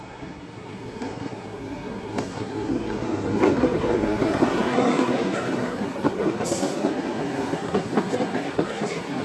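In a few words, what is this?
train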